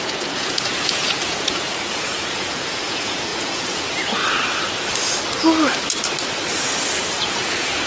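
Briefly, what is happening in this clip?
Outdoor forest ambience: a steady hiss of background noise with short bird chirps now and then. Over it come a few sharp clicks and mouth smacks from eating by hand.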